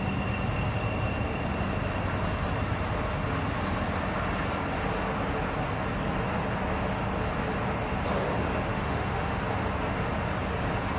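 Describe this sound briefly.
Class 55 Deltic locomotive D9009 running on its two Napier Deltic diesel engines as it moves slowly along the platform.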